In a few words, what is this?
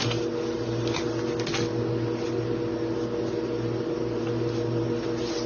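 kitchen utensils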